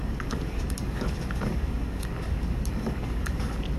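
Scattered, irregular clicks of a computer mouse and keyboard at a desk, over a steady low hum.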